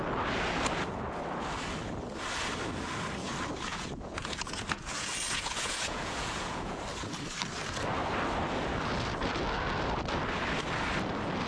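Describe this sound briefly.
Wind buffeting the microphone while skiing downhill, mixed with skis scraping over groomed snow in many short streaks.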